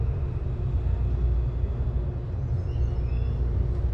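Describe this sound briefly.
A CPTM Line 8 electric commuter train running, heard from inside the carriage: a steady low rumble of wheels on rail, with faint whines that slide in pitch.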